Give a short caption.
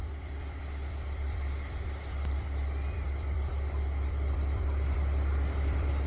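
Passenger train approaching and passing close by.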